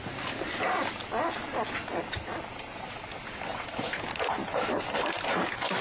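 Newborn flat-coated retriever puppies squeaking and whimpering in short, high cries, a few about a second in and more often in the last couple of seconds. There are small clicks among them and one sharp click near the end.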